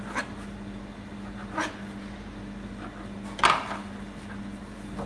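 A few sharp knocks of a chef's knife against a plastic cutting board as crusts are trimmed from slices of white bread, the loudest about three and a half seconds in, over a steady low hum.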